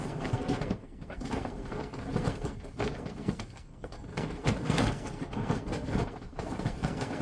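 Irregular rustling and handling noises as skeins of yarn are gathered and laid out on a table.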